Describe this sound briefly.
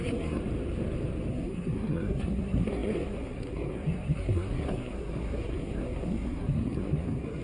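Steady low rumble of a small fishing boat's motor at sea, with wind buffeting the microphone.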